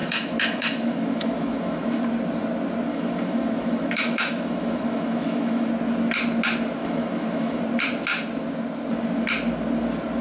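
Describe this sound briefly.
Kinetic-energy wireless wall switches being pressed by hand, each rocker press giving a sharp snap from the built-in generator that powers the switch's radio signal.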